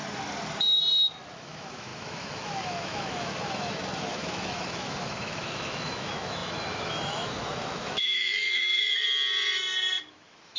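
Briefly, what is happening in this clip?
Road convoy of cars and motorcycles with an escort siren wailing up and down over traffic noise.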